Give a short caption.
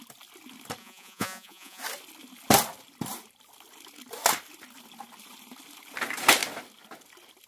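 Machete striking and splitting green bamboo: a few spaced sharp knocks and cracks.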